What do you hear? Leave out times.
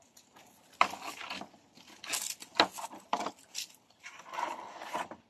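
Rustling and crackling of dry split bamboo firewood and a tie strip being handled and pulled tight as the wood is bundled, with a few sharp knocks of wood on wood.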